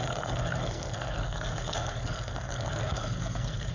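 Thin stream of water poured from a watering can, splashing steadily into a shallow plate of water over a few air plants (tillandsias), with a few faint drips.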